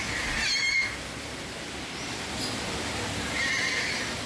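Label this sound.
parrot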